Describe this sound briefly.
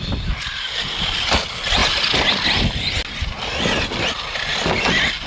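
Large 6S brushless RC truck driving over dirt and mulch.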